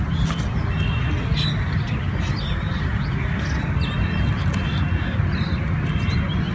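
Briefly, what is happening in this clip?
Birds calling now and then with short, high repeated calls over a steady low rumble.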